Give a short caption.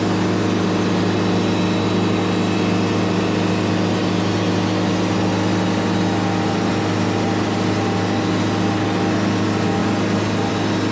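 Wood-Mizer LT70 bandsaw mill running steadily, its band blade cutting lengthwise through a black walnut log as the saw head travels down it. The engine hum and cutting noise stay even.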